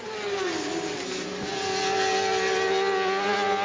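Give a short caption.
Racing motorcycle engines at high revs on track, more than one heard at once, their pitch rising and dropping through throttle and gear changes.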